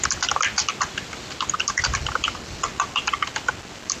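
Typing on a computer keyboard: faint, quick, irregular keystrokes, with a short pause a little after a second in.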